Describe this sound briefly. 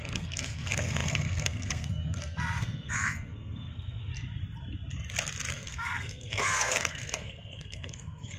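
House crows cawing.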